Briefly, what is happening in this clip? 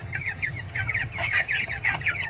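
Young white broiler chicks peeping without pause, many short high calls overlapping. A few sharp clicks and knocks come from a plastic bell drinker being handled and set down among them.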